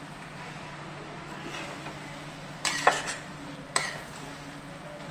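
Steel spatula stirring and tossing noodles in a steel kadhai, knocking sharply against the pan twice, about three and four seconds in. A steady low hum runs underneath.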